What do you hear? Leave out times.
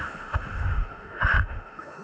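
Underwater breathing from a scuba diver.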